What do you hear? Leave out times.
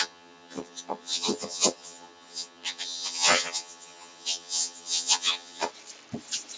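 Hands handling a trading-card box and its packaging: a string of short, irregular rustles, scrapes and clicks.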